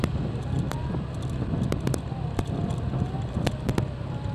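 Motorcycle engine running steadily while riding, with irregular sharp pops and cracks scattered over it.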